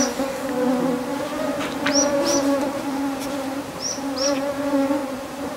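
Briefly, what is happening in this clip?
Flying insects buzzing with a steady hum.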